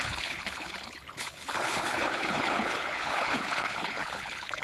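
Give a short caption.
Shallow muddy water splashing and sloshing as someone wades and scoops through it with a woven bamboo basket trap.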